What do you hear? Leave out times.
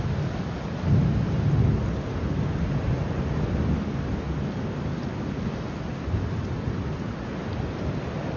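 Steady rain with thunder rumbling several times.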